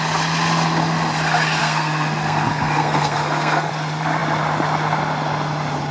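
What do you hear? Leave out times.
A car engine held at high revs as the vehicle ploughs through deep mud.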